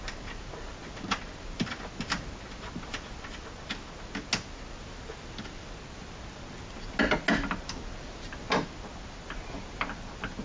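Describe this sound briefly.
Light, scattered clicks and taps of a catch can and its mounting hardware being worked into place by hand in an engine bay.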